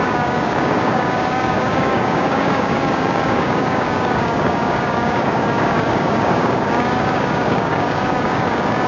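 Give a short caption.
Parrot Disco fixed-wing drone's electric pusher motor and propeller running with a steady buzzing whine, its pitch wavering slightly, over a rush of air noise.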